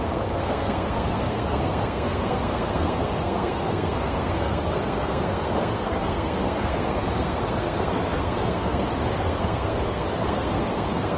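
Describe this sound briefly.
Waterfall and whitewater rapids rushing steadily over rock into a pool, an even, unbroken wash of water noise.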